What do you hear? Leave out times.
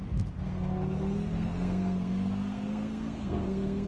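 Audi RS3's turbocharged five-cylinder engine heard from inside the cabin under hard acceleration. Its pitch climbs through the revs and drops at each gearshift, across several short clips cut together.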